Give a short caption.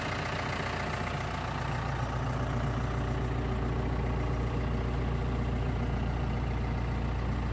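Ford 7600 tractor's four-cylinder diesel engine running steadily at low revs.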